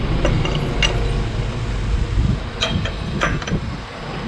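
Light metallic clicks, four or so spread over a few seconds, from the opened Buffalo 6.5 four-stroke engine as its crankshaft and camshaft timing gears are turned by hand, over a steady low rumble.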